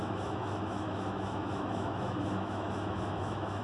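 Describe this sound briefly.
Rolling pin rolling out floured dough on a board into a round sheet, a steady rubbing sound.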